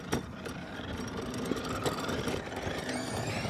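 Small electric scooter motor whirring, getting louder and rising in pitch near the end, with a single sharp click about a third of a second in.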